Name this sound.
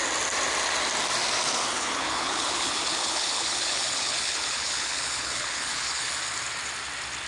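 vehicle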